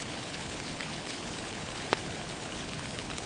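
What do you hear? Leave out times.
Steady rain hiss.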